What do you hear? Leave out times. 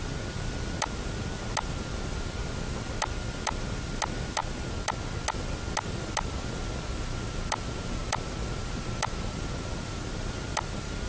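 Computer mouse button clicking, about eighteen sharp clicks at an uneven pace, some in quick runs, as objects are selected and deleted in CAD software. A faint steady high hum runs underneath.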